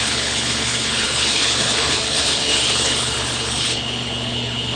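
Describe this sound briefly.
Table saw running with a steady motor hum, its blade ripping thin strips of bead molding in half lengthwise. Two cuts are heard.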